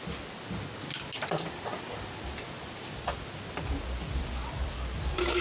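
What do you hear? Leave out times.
Light clicks, taps and crackles of a thin clear plastic bottle being handled and set against a wooden table.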